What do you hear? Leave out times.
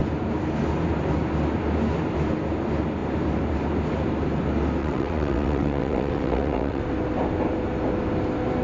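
BVG A3L92 U-Bahn train running through a tunnel, heard from inside the car.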